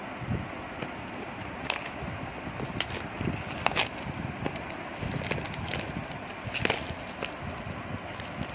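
Plastic shrink-wrap crinkling and crackling as it is cut and peeled off a cardboard box, with the sharpest crackles about three and a half and six and a half seconds in, over a steady background hiss.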